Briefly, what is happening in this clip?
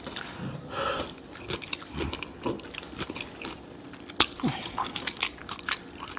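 A person biting and chewing sauce-coated fried chicken, with irregular wet smacks and sharp clicks of the mouth and food.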